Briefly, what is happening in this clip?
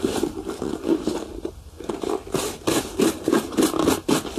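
A shoe being polished.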